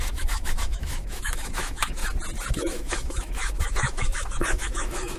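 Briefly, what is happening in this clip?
A cloth scrubbing rapidly back and forth over the covered ends of a Roberts RIC1 radio case, wiping off grime.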